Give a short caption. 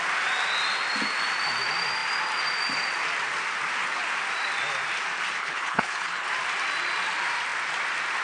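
Audience applauding steadily throughout.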